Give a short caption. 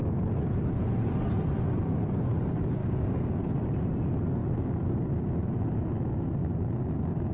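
Falcon 9 rocket's nine first-stage Merlin engines running at full thrust during ascent.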